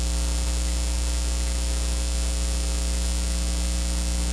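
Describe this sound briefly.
Steady electrical mains hum with a stack of higher overtones over a faint hiss, unchanging, with no other sound.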